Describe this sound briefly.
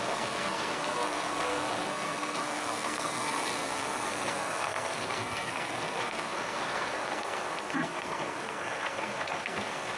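OO scale model trains running on the track: a steady whirr and rattle of wheels and motor with a few sharp clicks.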